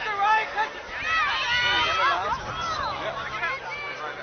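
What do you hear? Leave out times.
Shouts and calls from rugby players and sideline spectators during play.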